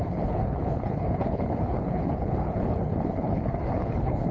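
Steady, loud wind buffeting on a helmet-mounted action camera's built-in mic while riding a 2012 KTM 990 SMT at road speed, with the motorcycle's running noise blended underneath.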